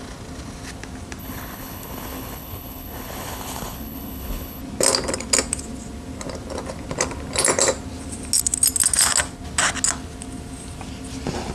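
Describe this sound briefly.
Painting supplies being handled: scattered small clinks, clicks and taps of brushes, paint containers and a palette.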